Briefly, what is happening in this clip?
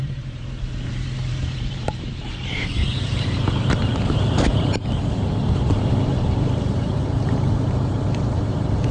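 Toyota Land Cruiser 80 Series's 4.5-litre straight-six engine running and pulling away slowly.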